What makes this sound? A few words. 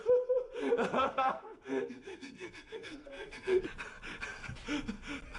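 laughter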